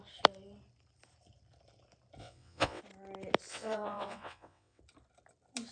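A few sharp clicks and knocks as a small lamp is handled, then, about two and a half seconds in, a child's voice murmuring for a second or so.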